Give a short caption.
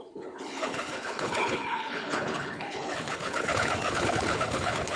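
Domestic pigeons.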